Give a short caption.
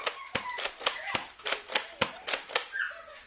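Nerf foam-dart blasters being cocked and fired in quick succession.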